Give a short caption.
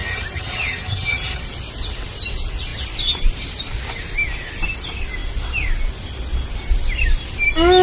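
Birds chirping and calling.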